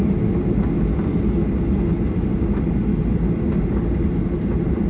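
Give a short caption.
Boeing 737-800's CFM56-7B engines and airflow heard inside the passenger cabin as a steady low rumble.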